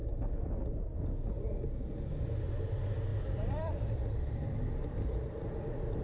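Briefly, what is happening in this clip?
City street traffic heard from a moving bicycle: car engines and tyres under a steady low rumble of wind on the microphone.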